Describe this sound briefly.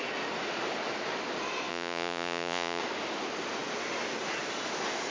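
R68 subway train running into an underground station: a steady, loud rumble of steel wheels on rail as it approaches.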